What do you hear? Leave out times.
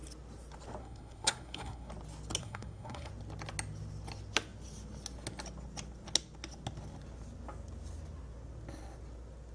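Hard plastic model-kit parts clicking and tapping as they are handled and pressed together, irregular sharp clicks over a steady low hum.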